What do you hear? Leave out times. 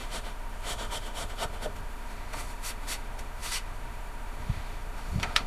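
Hand chisel paring and scraping wood from a guitar's back reinforcement strip in a run of short, irregular strokes, notching it to take a back brace.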